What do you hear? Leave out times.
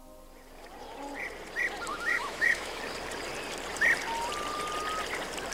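Birds chirping over the steady rush of running water.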